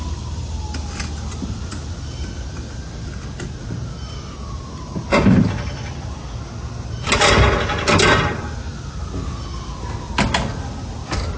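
Heavy metal clunks and thumps as the old compressor is worked loose and lifted out of the outdoor unit after its lines were unsweated. The loudest come about halfway through: one thump, then a double clunk. Behind them a faint wail rises and falls slowly.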